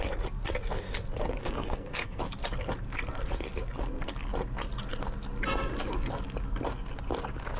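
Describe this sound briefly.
Close-miked eating of large sea snail meat: continual biting and chewing with many small irregular clicks.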